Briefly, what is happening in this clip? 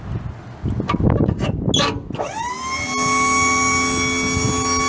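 Knocking and clattering.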